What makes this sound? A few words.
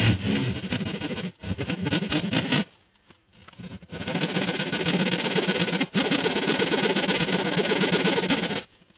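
handsaw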